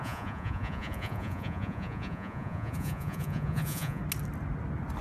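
Shiba Inu panting, with one sharp click about four seconds in.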